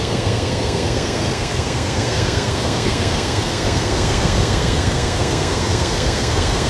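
Creek water pouring over a low concrete spillway onto rocks, a steady rushing hiss.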